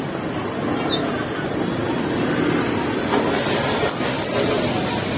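Busy street-market ambience: a steady wash of traffic and motorbike noise with people's voices in the background.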